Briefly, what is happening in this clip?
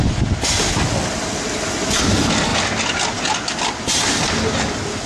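Cup filling and sealing machine with conveyor running.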